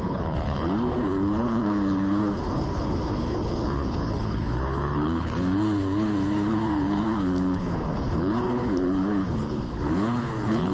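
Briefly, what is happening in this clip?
Motocross bike engine revving hard and easing off again and again.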